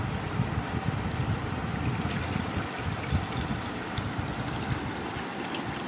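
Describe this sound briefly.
Thin raw-mango drink mixture pouring through a steel mesh strainer, liquid trickling and splashing steadily into the pot below.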